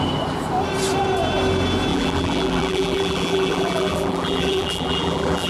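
Urban street ambience: a steady traffic rumble with voices in the background, and a long held tone through the middle.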